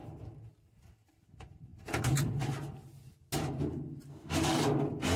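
Corrugated plastic drain hose of a washing machine scraping and rustling as it is twisted and pulled off the drain pump outlet, in three loud rough bursts in the second half.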